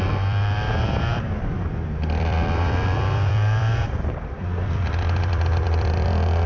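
IAME X30 125cc two-stroke kart engine running hard on track, its pitch climbing as the kart accelerates. About four and a half seconds in it briefly eases off as the driver lifts the throttle for a corner, then picks up again.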